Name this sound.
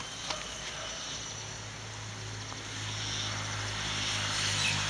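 vehicle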